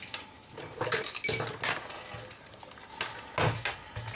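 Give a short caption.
Small high-speed rotary tool with a thin disc running with a steady whine.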